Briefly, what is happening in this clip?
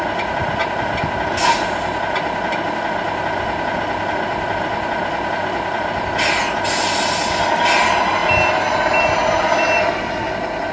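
Simulated diesel truck sound from the sound unit of a radio-controlled Scania R470 model.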